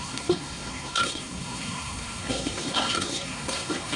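Metal spatula stirring and scraping in a steel wok while squid and prawns fry with a steady sizzle, the spatula clanking sharply against the wok about a second in and several more times toward the end.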